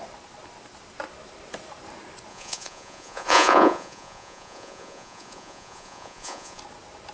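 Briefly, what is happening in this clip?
A few faint handling clicks.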